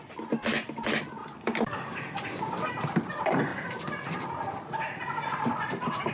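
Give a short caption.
Several sharp knocks.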